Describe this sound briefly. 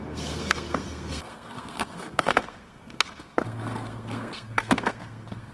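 Skateboard on Independent 144 trucks rolling over concrete with a steady low rumble.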